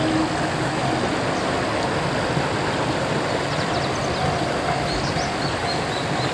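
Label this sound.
outdoor ambience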